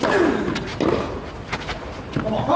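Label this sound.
tennis ball hit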